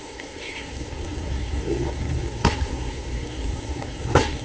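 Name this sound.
ambience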